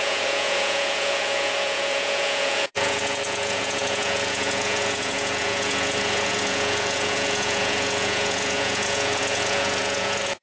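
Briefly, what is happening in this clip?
A Bauer P5 16mm film projector and a motor-driven Nipkow scanning disk running together in a mechanical telecine: a steady mechanical whir with a constant hum.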